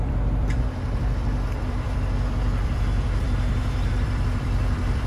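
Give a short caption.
Jeep Wrangler Rubicon 392's 6.4-litre HEMI V8, with aftermarket exhaust, idling steadily in drive with no throttle. A couple of brief knocks come from the winch hook-up at the front bumper.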